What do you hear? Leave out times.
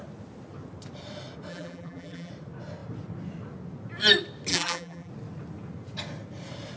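A girl retching and gagging over a toilet as she forces herself to vomit.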